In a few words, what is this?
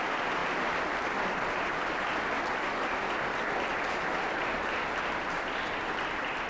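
applause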